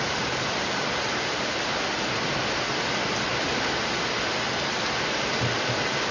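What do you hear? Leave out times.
Heavy rain pouring down steadily, splashing onto flooded concrete and into a water-filled plastic bin: a dense, even rush of water.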